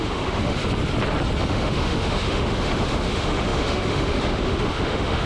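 Steady rush of wind and road noise on a riding motorcyclist's microphone, with the motorcycle running at cruising speed underneath.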